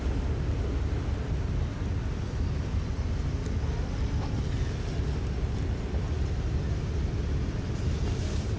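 Intermodal freight train rolling past, a steady low rumble of its cars on the rails.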